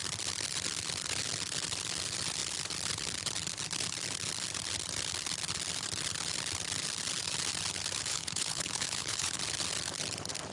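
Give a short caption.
Black Cat Tropical Thunder firework fountain spraying with a steady hiss.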